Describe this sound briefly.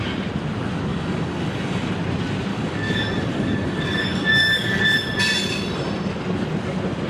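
Freight cars of a long train rolling past, wheels clacking over rail joints with a steady rumble.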